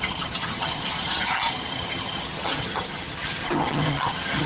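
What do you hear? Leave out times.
Vinegar poured from a plastic jug, dripping and trickling faintly into a plastic bowl.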